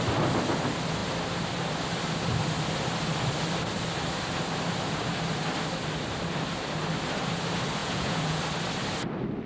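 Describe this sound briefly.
A loud, steady rushing noise that starts abruptly.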